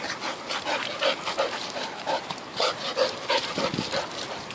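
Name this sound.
dog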